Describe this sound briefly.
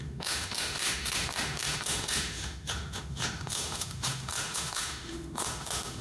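Himalayan marmot chewing a piece of cake close to the microphone.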